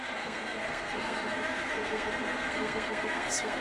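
Starter cranking the 1983 Peterbilt 362's Caterpillar diesel in a steady, even churn without the engine catching: a first start attempt after about 14 years parked.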